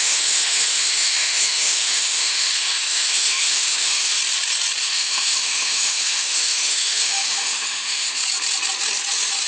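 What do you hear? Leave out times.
Hand-held electric angle grinder grinding along the edge of a zebra marble slab, shaping a rounded bullnose edge.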